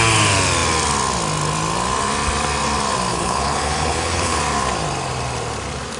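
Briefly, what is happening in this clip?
A small engine running.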